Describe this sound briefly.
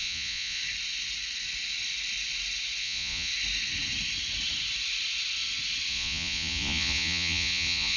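Zip-line trolley pulleys running fast along a steel cable, a steady high whirring hiss, with wind buffeting the microphone in gusts.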